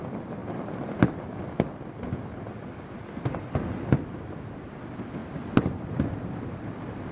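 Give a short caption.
Aerial fireworks display: shells bursting overhead in a continuous rumble and crackle.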